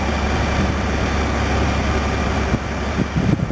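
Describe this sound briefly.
Caterpillar D10T crawler dozer's C27 V12 diesel engine running as the machine crawls down off a lowboy trailer, with a steady high whine over the engine noise and a few knocks along the way.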